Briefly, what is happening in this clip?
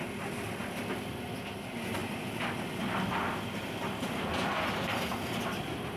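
Heavy diesel engine running steadily, with several short knocks over it.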